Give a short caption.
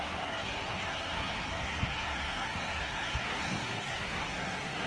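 Aeroplane engines running, heard as a steady, even roar across the airfield.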